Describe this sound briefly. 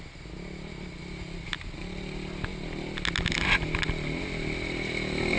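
Honda CRF150R four-stroke dirt bike engine approaching from a distance, growing steadily louder as the bike rides up a shallow creek.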